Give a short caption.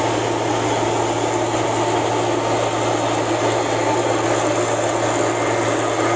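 Rice combine harvester running steadily while it cuts rice: engine and threshing machinery make a constant low hum under dense machine noise.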